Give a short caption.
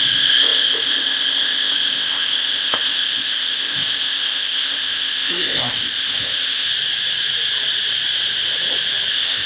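Steady, high-pitched insect chorus droning without a break.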